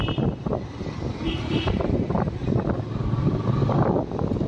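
Road traffic noise with vehicles running past and voices in the background, plus a couple of brief high-pitched beeps.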